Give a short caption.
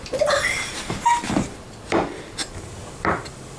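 Kitchen knife cutting a mango on a wooden cutting board.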